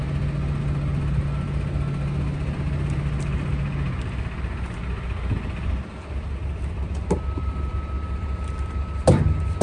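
Diesel semi-truck engine idling steadily, its note dropping lower about halfway through. Several sharp knocks come in the second half, and a thin steady high whine joins about two-thirds of the way in.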